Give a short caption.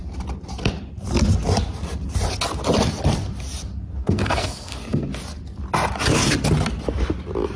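Cardboard shipping box being opened by hand: flaps scraping and rustling against the packing, with a few sharp knocks and taps along the way.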